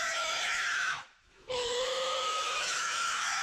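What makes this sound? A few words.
pig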